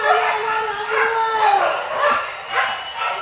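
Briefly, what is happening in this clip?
Hunting dogs barking and baying over and over.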